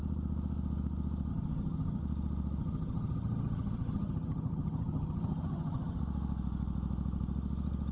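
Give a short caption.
Motorcycle engine heard from the rider's seat: while riding, wind buffets the microphone over the engine.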